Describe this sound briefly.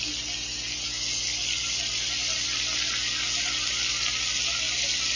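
Beef and onion sizzling steadily in a frying pan on a gas burner, just after stock has been added to soften the onion; the sizzle grows a little louder, over a steady low hum.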